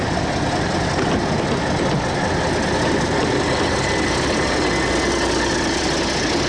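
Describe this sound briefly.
Diesel engine of NZR Di class locomotive 1102 running steadily during a slow test run, heard first inside the cab as a deep, steady drone.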